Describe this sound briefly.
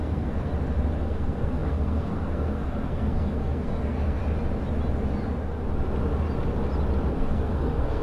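Steady low rumble of outdoor background noise, with faint short chirps scattered through it.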